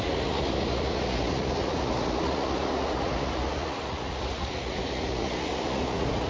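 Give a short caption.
Ocean surf breaking and washing up the beach in a steady rush.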